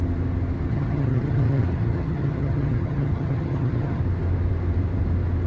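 Steady road and tyre noise heard inside a car cabin at expressway speed: a constant low rumble with no breaks.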